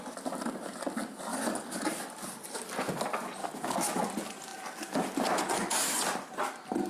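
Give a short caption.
A large cardboard shipping box being handled and opened by hand: irregular rustling and scraping of cardboard with scattered knocks.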